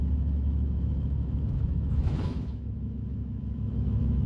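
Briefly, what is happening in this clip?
City bus heard from inside while it drives.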